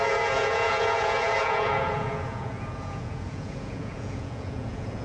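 Approaching diesel freight locomotive's air horn, sounding one long blast of several tones at once. The blast starts right away, holds for nearly two seconds and then fades, over a low steady rumble from the train. It is the opening blast of a horn sequence for the grade crossing.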